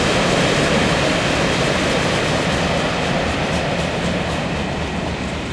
Train Passing By (Krippen)
A train passing by in the area of Krippen, Germany. It's like ab and flow. But with a train!
close-proximity, train, train-passing-by